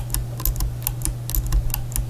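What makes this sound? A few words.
keyboard switch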